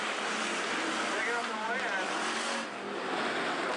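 Dirt-track hobby stock race cars' engines running at racing speed, with one car passing close by and the rest of the field heard further off around the oval.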